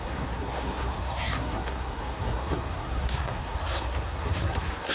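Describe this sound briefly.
Ratchet spanner on the battery's negative terminal clamp nut.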